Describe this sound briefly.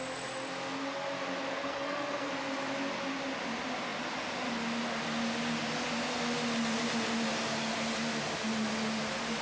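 Pro Stock pulling tractor's turbocharged diesel engine at full power dragging a weight-transfer sled.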